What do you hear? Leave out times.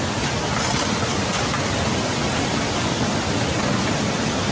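Loud rushing floodwater, a steady dense rush of noise that begins and cuts off abruptly.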